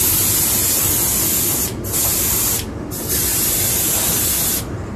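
Iwata Eclipse airbrush spraying paint: three bursts of hiss as the trigger is pressed and released, the first the longest, with short breaks about two and three seconds in.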